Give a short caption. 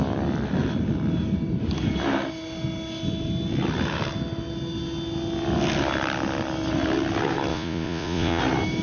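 Electric Gaui X7 radio-controlled helicopter flying 3D aerobatics: a steady motor and gear whine under rotor-blade noise that swells and drops in repeated quick pulses, the pitch rising and falling as the blades are flipped back and forth in tic-tocs.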